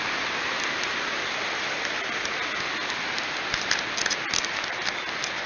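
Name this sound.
floodwater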